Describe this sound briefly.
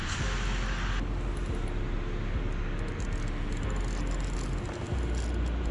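Wind buffeting the camera microphone.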